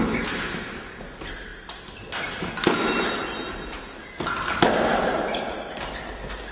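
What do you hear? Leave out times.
Fencing bout: irregular sharp thuds of feet stamping and lunging on the piste and metallic clinks of the fencing blades, each ringing out in a large hall, about eight hits in all.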